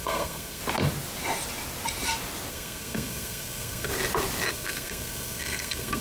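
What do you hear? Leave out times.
A hand carving chisel paring small chips from a wooden dovetail joint.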